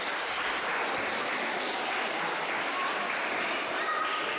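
Small crowd applauding and cheering in a steady burst, with a few shouting voices near the end.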